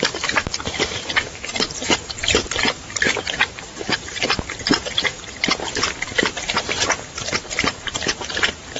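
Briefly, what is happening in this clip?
Rottweiler puppy lapping water with its tongue.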